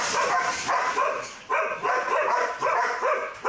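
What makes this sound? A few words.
dog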